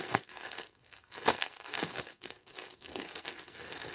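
Thin clear plastic packaging crinkling and rustling in irregular crackles as hands work a soft cloth bag out of it.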